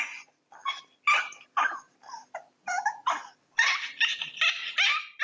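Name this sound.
puppy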